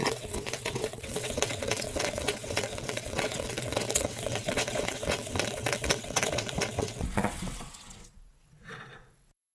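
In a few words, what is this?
slime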